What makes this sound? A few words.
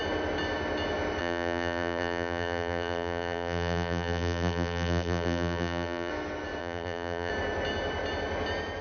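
train horn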